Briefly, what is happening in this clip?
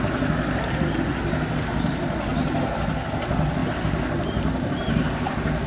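Steady low drone of a passing coastal general cargo ship's diesel engine.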